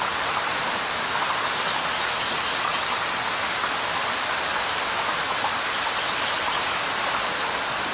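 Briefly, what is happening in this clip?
Steady rain falling on leaves and surfaces, an even hiss. A few brief, higher-pitched sounds stand out over it.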